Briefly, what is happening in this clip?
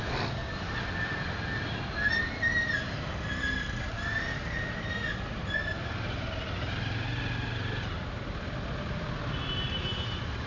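Road traffic: a steady rumble of passing cars and motorbikes.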